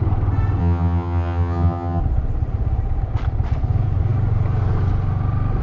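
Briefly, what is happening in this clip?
Yamaha R15 V3's single-cylinder engine running steadily as the motorcycle is ridden slowly over a rough dirt road, with road and wind noise.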